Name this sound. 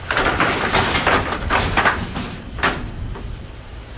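wooden deck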